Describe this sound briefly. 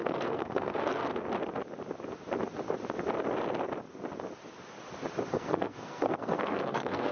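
Strong typhoon wind buffeting the microphone over heavy surf breaking against the breakwater.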